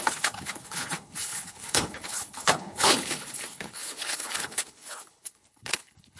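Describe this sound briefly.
Crumbling rust and packed dirt being pulled by hand out of a rusted-through car body, crunching and crackling in irregular bursts, with bits dropping onto concrete.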